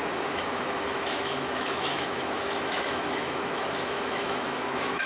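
Metal spatula stirring boiling milk in a stainless steel pan, scraping against the pan in repeated strokes, with one sharp clink of metal on the pan near the end.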